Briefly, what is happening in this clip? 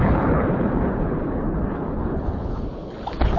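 Wind buffeting the microphone over the rush of waves and surf.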